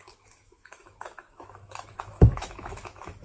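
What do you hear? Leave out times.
A sheet of origami paper crinkling and crackling in short bursts as it is handled and its flaps are pulled out.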